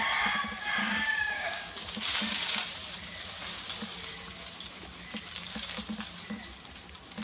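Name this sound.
rooster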